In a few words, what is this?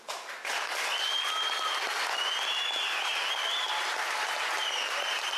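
applause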